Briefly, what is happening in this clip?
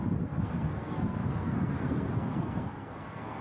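Wind buffeting the microphone.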